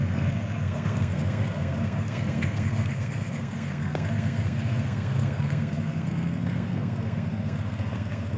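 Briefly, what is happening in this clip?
Large passenger ship's engines running with a low steady drone.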